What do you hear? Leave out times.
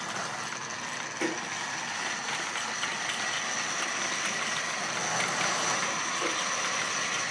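Model railway goods train running on the layout track: a steady whirring rattle of motor and wheels on the rails, with a steady high whine underneath.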